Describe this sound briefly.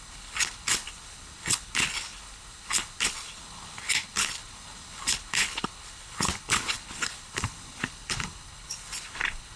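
A tarot deck being shuffled in the hands.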